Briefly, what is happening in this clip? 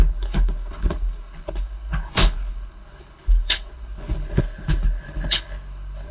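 Paper trimmer and card stock being handled on a craft desk: scattered light clicks, taps and rustles.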